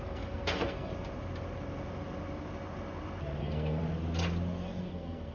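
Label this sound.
traffic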